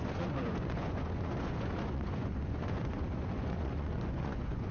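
Loud, steady wind rush on the microphone of a motorcycle moving at speed, with the bike's engine and road noise underneath.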